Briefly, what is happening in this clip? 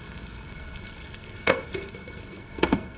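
Marinated chicken legs sizzling as they fry in a non-stick pan.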